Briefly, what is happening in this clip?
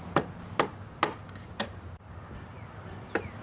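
Hammer blows on a steel extension bar set against a seized piston inside a Johnson 140 outboard powerhead.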